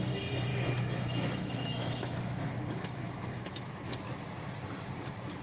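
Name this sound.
screwdriver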